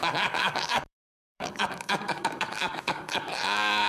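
A person laughing hard in quick, rapid pulses. The laughter breaks off into dead silence for about half a second about a second in, resumes, and ends on a drawn-out voiced note.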